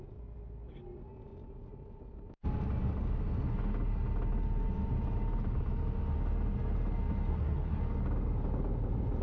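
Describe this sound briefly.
Bobcat T650 compact track loader's diesel engine running as the machine travels, heard from inside the cab.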